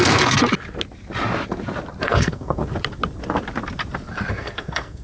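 Handling noise aboard a rubber inflatable boat. It opens with a loud rustling burst of about a second, followed by scattered light clicks and one dull thump about two seconds in.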